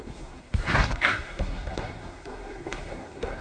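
A man's brief exclamation about half a second in, then soft footsteps and shuffling on a gym mat as two people step apart.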